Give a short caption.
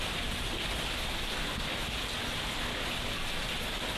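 Steady rain falling on trees and garden foliage: an even hiss of countless drops with no break.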